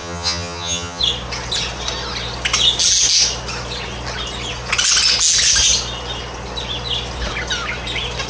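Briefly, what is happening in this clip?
Budgerigars (budgies) chirping and calling in many short, scattered bursts, some in quick runs of several calls.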